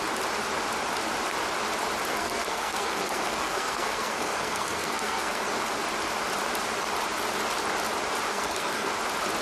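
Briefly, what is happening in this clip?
Steady rain, an even hiss of falling water with no rise or fall.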